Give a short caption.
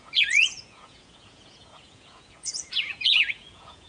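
Birds chirping.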